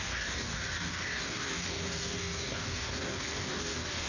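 Small waterfall splashing into a koi pond, a steady rush of falling water.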